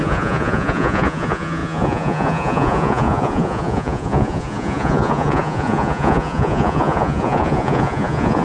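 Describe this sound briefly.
Wind buffeting the microphone on a small fishing boat, over the rustle, knocks and splashes of a gill net being hauled in over the side.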